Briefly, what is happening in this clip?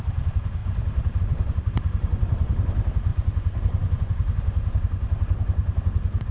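Can-Am Defender HD7 utility vehicle's engine idling steadily.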